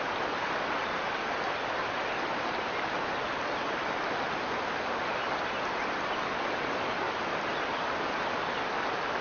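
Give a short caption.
Creek flowing: a steady, even rush of running water with no breaks or separate events.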